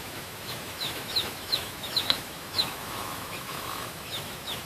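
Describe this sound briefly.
A brood of chicks peeping.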